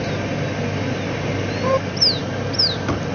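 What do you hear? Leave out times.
Quail chicks peeping.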